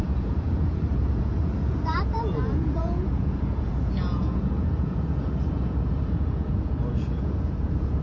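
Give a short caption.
Steady low road and engine rumble inside a moving car's cabin.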